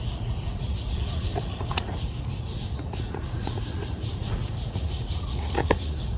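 A few faint clicks of needle-nose pliers handling a small spring clamp on the air box's rubber drain tube, about three spread through, over a low steady hiss.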